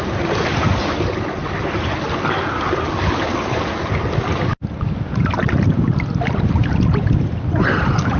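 Swimming-pool water lapping and sloshing close to the microphone, which is held just above the surface: a steady wash at first, then, after a brief cut about halfway, choppier splashing with small irregular knocks.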